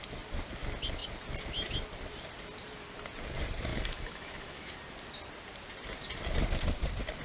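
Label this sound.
finches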